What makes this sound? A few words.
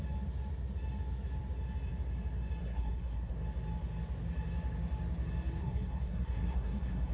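diesel locomotive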